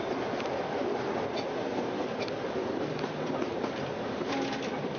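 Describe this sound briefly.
Kalka–Shimla narrow-gauge toy train running, its wheels clattering steadily over the rail joints, heard from inside a coach.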